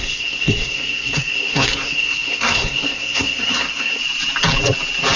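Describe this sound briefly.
A steady high-pitched drone of rainforest insects, with irregular crunching footsteps and crackles of leaves and twigs underfoot.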